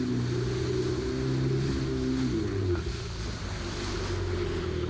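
Yamaha WaveRunner's four-stroke engine running at speed, its pitch shifting a little about halfway through, over the rush of water and spray off the hull.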